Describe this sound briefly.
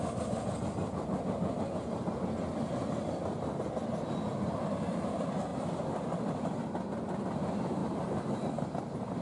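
Freight cars of a CSX manifest train, mostly tank cars with covered hoppers, rolling past at speed: a steady rumble of steel wheels on rail with rhythmic clickety-clack over the rail joints.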